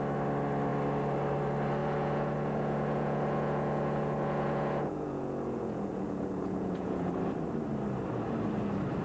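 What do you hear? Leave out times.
Buccaneer II amphibian's engine and propeller running at a steady pitch, heard from the cockpit.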